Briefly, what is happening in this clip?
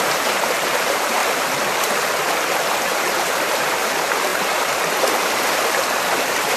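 Fast stream water rushing steadily through and around an aluminum sluice box set in the current.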